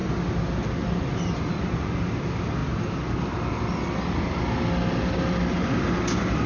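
Metro-North electric multiple-unit train at the platform, its motors and onboard equipment giving a steady low rumble and hum. There is one sharp click about six seconds in.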